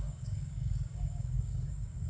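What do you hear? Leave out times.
Steady low rumble with a thin high steady tone over it, and a few short crackles, as of leaves and twigs, as a small monkey moves through undergrowth.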